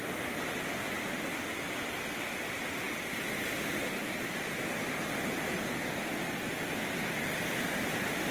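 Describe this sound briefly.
Ocean surf washing on the beach.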